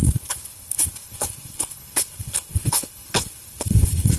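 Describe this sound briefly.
A hoe blade chopping and scraping into dry soil and grass roots.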